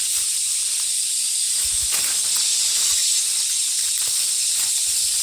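Steady high hiss of outdoor ambience, with scattered light rustles and a few soft low thumps.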